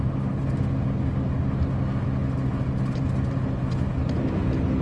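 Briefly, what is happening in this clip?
Caterpillar C13 ACERT diesel engine of a 2007 MCI D4500CL coach running, heard from inside the bus. The engine drones steadily, and its note shifts a few times.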